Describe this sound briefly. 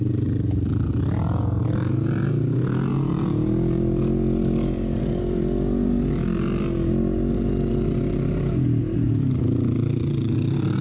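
Quad bike engine running hard under riding, its pitch rising and falling as the throttle is opened and closed.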